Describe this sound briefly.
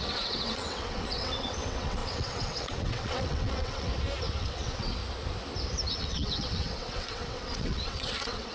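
Honeybee colony humming over an opened hive: a steady, dense drone of many bees on and around the exposed frames, with a few sharp clicks.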